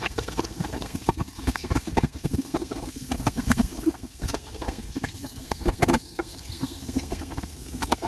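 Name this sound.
toilet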